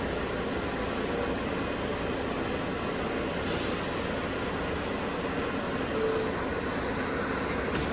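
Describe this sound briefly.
Bombardier R143 subway car running at a steady speed: continuous wheel and track noise with a faint steady propulsion hum.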